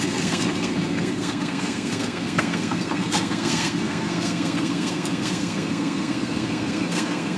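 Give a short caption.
Truck driving slowly, heard from inside the cab.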